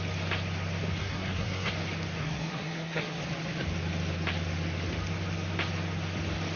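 A small motor humming steadily, with a faint tick about every second and a quarter.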